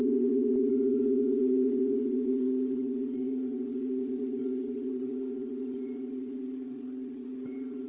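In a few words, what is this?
singing bowl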